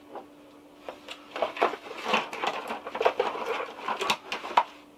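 Small hard plastic action figures clicking and clattering as they are handled and rummaged through: a quick, irregular run of knocks that starts about a second in and stops shortly before the end.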